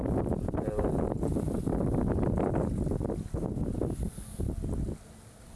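Heavy wind buffeting the microphone, with a shovel digging into sandy soil, scraping and thudding with each stroke. The rumble drops away near the end.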